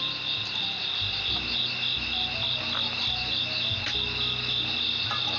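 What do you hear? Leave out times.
Crickets chirping in a steady, pulsing chorus.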